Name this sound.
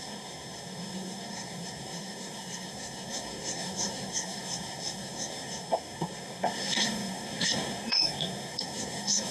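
abrasive stone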